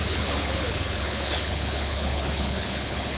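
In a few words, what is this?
smoke machine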